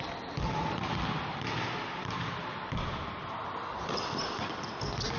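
Basketball dribbled on a hardwood gym floor: about seven sharp bounces at an uneven pace, roughly one every half second to second.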